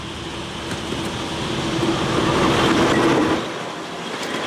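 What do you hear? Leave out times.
Diesel locomotive approaching and passing.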